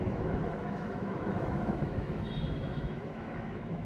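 Helicopter flying past overhead: a steady low rotor chop and turbine drone with rapid pulsing, fading slightly near the end as it moves away.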